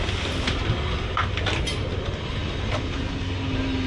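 Steady low background rumble with a few light clicks.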